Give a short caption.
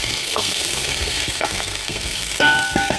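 Cubed potato frying in oil in a pot with a steady sizzle.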